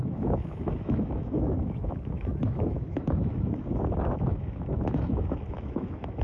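Aerial fireworks shells bursting, a string of repeated bangs and crackles, over a steady low rumble of wind on the microphone.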